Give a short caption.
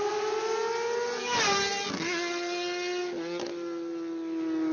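Sportbike engines at high revs.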